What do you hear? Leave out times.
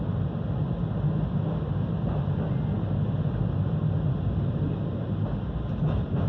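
Train running noise heard from on board, a steady rumble with a few clicks from the wheels.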